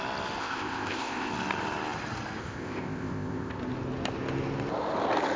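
A motor engine running steadily, its pitch drifting slightly lower, followed by a louder rush of noise near the end.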